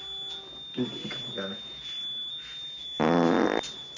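A loud, buzzy fart noise lasting about half a second near the end.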